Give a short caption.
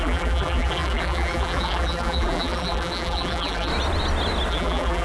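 Small birds singing, a long run of quick chirps and trills, over a steady low wind rumble.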